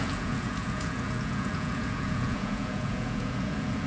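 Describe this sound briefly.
Beef patties sizzling on a flat-top griddle, a dense steady hiss, over a steady low mechanical drone.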